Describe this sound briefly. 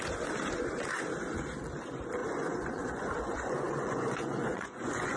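Skateboard wheels rolling on concrete and asphalt, broken by sharp pops, board clacks and landings.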